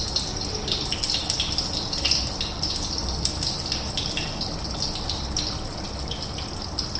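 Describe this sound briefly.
A spoonful of ghee melting and sizzling in a small frying pan over a gas flame.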